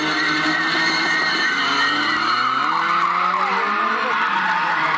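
Car engines revving up and down, several at once, with tyres skidding and squealing as the cars slide.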